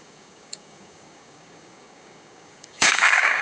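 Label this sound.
rifle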